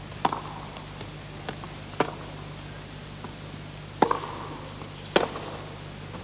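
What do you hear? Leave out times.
Tennis rally heard through a TV broadcast.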